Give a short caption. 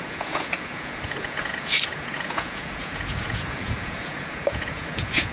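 Scattered light knocks and clicks, irregular rather than a steady chopping beat.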